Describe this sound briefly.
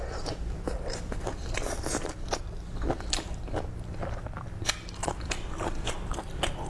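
Close-miked mouth sounds of a person biting and chewing cooked baby octopus: a dense, continuous run of short clicks and smacks. A steady low hum runs underneath.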